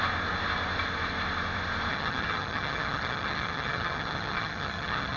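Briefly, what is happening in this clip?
Chainsaw running steadily, heard faintly from a distance.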